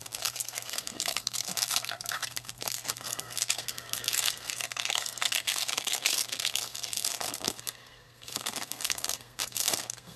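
Foil wrapper of a Pokémon trading-card booster pack crinkling and tearing as it is worked open by hand: a long run of crackling, a short pause about seven and a half seconds in, then one more burst.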